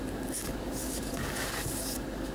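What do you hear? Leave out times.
A utensil spreading thick peanut butter filling in a disposable aluminium pie pan: scattered short scrapes and crinkles of the foil pan, over a steady faint hum.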